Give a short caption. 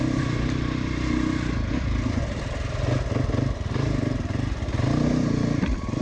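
Dirt bike engine running hard as it is ridden along a trail, its pitch rising and falling with the throttle.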